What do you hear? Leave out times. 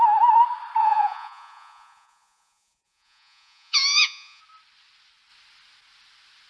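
Tawny owl calling. First comes a run of short, sharp calls over a steady background hiss.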